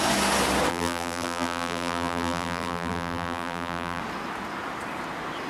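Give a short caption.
Road traffic.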